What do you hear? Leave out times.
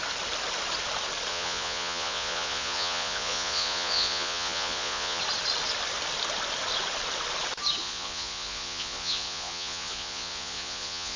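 Small forest stream flowing over stones, a steady rush of water whose level shifts at a few points. Brief high chirps come now and then, a few of them standing out sharply.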